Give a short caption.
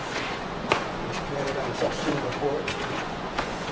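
Irregular sharp wooden knocks and clatter as canoe ribs and planking are worked and driven down into a birchbark canoe hull, with people talking in the background.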